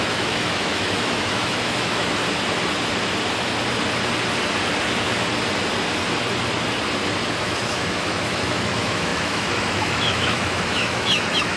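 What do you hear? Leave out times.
Steady loud rushing noise with a low hum, typical of the industrial ventilation fans and machinery of a slaughterhouse holding shed.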